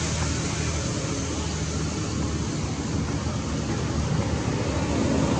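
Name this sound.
vehicle engine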